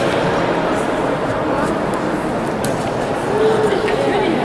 Befreiungshallestraße, Kelheim, Deutschland - In der Befreiungshalle
Innenaufnahme. Starker Hall. Stimmengewirr.